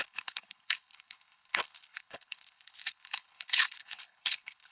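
Tape and plastic wrapping being peeled and crinkled off a homemade card pack by hand: an irregular string of short crackles and rips, with a single sharper knock near the end.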